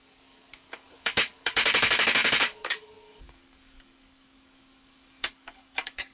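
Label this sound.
axe hanging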